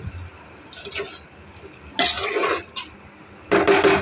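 Metal spoon scraping and clinking against the inside of a pressure cooker while stirring cooked rice, in a few short bouts, the last one near the end the loudest.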